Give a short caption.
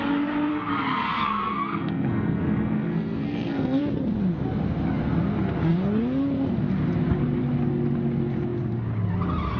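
Drift cars sliding sideways on track: engines revving up and falling back again and again, with tyres squealing through the slides.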